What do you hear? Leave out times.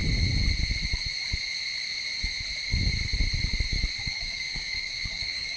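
Steady chorus of night insects, a continuous high-pitched shrill. For the first two-thirds, gusts of wind thump on the microphone.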